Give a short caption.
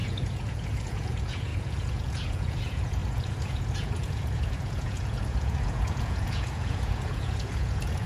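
Pond water trickling, with small irregular splashes and drips, over a steady low rumble.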